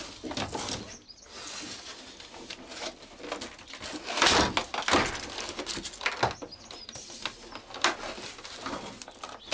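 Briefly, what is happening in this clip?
Irregular knocks, clicks and scraping from the plastic housing of a red upright vacuum cleaner being handled and turned upright.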